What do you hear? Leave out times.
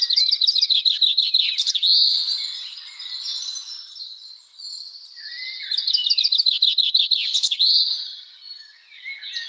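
Birdsong: small birds chirping and trilling in quick, repeated high-pitched phrases, several overlapping, with brief breaks.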